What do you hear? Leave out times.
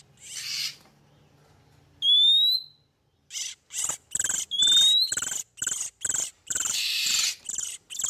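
Oriental magpie-robins giving breeding-condition calls, as used in a lure recording.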